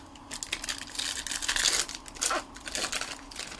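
A Panini Contenders Baseball trading-card pack being torn open, its wrapper crinkling in a run of short rips, loudest about one and a half seconds in.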